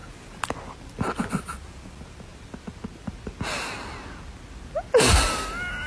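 Husky huffing through its nose: a softer breathy exhale just before four seconds in, then a sudden loud snort a little past five seconds, with a thin whistling tone that rises slightly as it fades.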